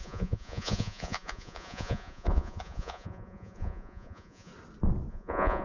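Footsteps in dry leaf litter and rustling brush, with heavy thumps and knocks close to a helmet-mounted camera's microphone. The rustling stops about halfway through, and the loudest knocks come near the end.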